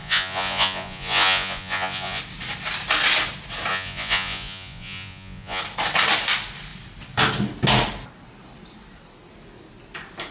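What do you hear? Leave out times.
Laundry being loaded into a front-loading washing machine.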